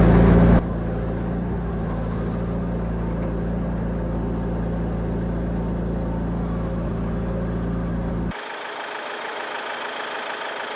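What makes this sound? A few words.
vehicle engine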